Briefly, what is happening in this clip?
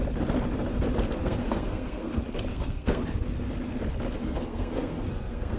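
Specialized Turbo Levo SL e-mountain bike ridden downhill over dry dirt singletrack, heard from a chest-mounted camera: steady tyre rumble with frequent clatter and rattle over rocks and bumps, a steady low hum, and wind on the microphone.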